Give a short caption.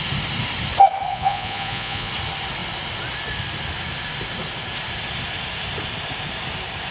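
GWR 5700-class pannier tank locomotive 3650 sounding its steam whistle.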